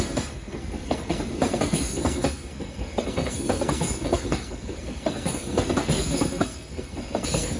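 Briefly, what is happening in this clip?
A long JR Freight container train passing close by.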